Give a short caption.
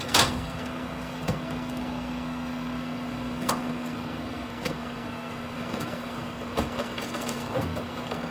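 Heil split-body rear-loader garbage truck's engine idling steadily, with clanks and rattles as recyclables and cardboard are tipped by hand from bins into the hopper.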